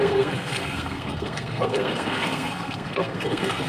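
Wooden spoon stirring chicken karahi in a pot, the thick tomato gravy sizzling wetly as it is fried down (bhunai). The spoon knocks against the pot twice, once at the start and once about three seconds in.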